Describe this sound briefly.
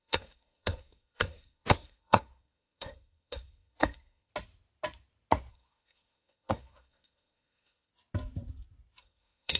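Broad-bladed machete chopping into wood, splitting a short log into kindling.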